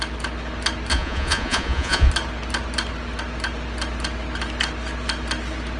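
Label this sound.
metronome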